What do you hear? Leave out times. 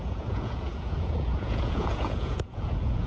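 Wind rumbling on the microphone over sea water rushing along the hull of a fishing boat.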